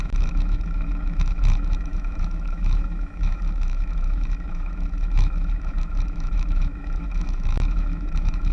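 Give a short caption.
Wind rumble and road noise picked up by a bike-mounted action camera while a road bicycle rides along.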